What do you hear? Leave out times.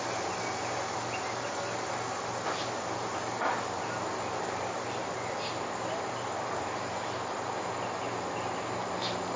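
Steady high hiss of garden-hose water forced through an air chuck and valve stem into a tire's inner tube.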